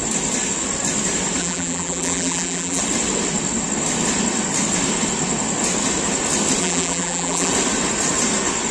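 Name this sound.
passing train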